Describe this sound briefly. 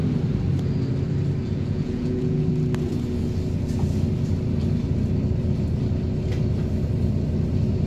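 City bus driving along, heard from inside the passenger cabin: steady engine and road noise with a faint constant hum.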